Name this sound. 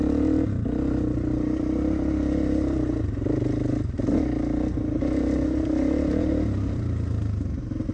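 dirt bike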